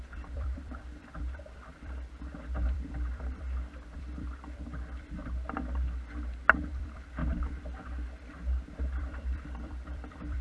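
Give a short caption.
Wind buffeting the microphone over water lapping and slapping against the wooden hull of a small sailing dinghy under way, with scattered light knocks.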